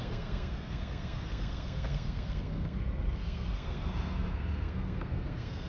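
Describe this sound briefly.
City street ambience: a steady low rumble of traffic.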